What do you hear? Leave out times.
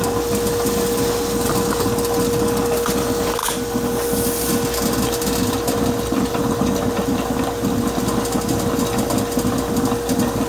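Vintage stainless-steel stovetop percolator heating on an electric coil burner: scattered ticks and clicks.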